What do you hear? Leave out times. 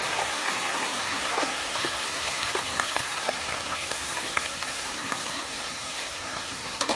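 Whole turkey being lowered into a pot of hot frying oil. The oil sizzles and bubbles hard.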